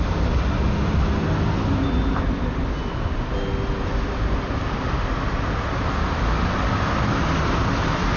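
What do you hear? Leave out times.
City street traffic.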